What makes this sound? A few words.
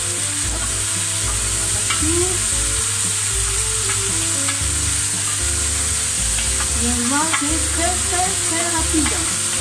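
frying vegetables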